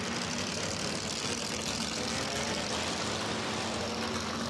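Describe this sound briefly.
A pack of Pure Stock and 4-cylinder dirt-track cars running laps together to work in the wet dirt track after a rain delay. Their engines run steadily, with revs rising and falling as individual cars pass.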